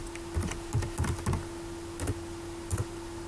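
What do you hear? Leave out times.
Computer keyboard being typed slowly: single keystrokes at an uneven pace with short pauses between them, over a faint steady hum.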